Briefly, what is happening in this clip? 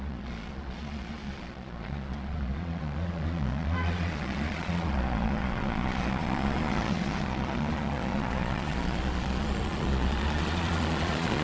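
A diesel city bus engine runs as the bus drives through a junction, growing louder as it comes closer.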